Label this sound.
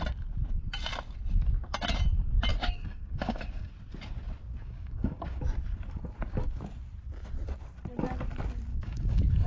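shovel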